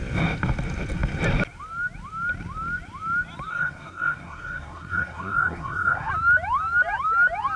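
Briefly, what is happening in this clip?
Off-road dirt bike engines running at idle or low speed with a steady rumble.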